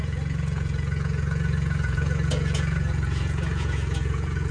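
Yamaha four-stroke outboard motor idling steadily, with a couple of light clicks about halfway through.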